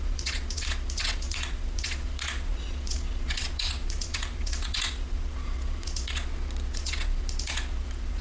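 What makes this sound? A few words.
computer keyboard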